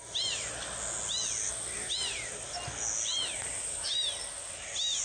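A kitten crying over and over, about six high, rising-and-falling meows roughly a second apart.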